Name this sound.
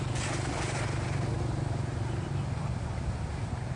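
cast net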